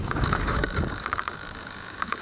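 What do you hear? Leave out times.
Irregular sharp ticks and knocks on the foam airframe of a Bixler 2 RC plane, picked up by its onboard camera, over a steady rushing noise.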